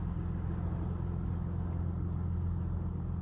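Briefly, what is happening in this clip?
Fishing cutter's diesel engine running with a steady low drone that fades slowly as the boat moves away.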